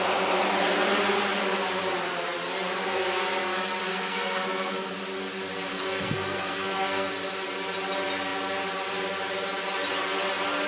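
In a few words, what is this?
hexacopter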